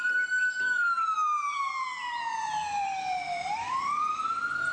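Ambulance siren wailing: the pitch rises, falls slowly for nearly three seconds, then rises again near the end.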